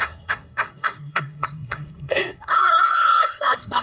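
Woman laughing hard in quick repeated bursts, breaking into a long, loud, high-pitched squeal of laughter about two and a half seconds in.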